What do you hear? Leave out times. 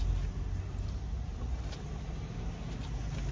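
Low steady rumble of a car heard from inside the cabin, with a few faint clicks.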